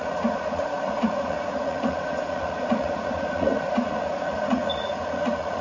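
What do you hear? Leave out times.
BIBO Touch X dual-extruder 3D printer printing.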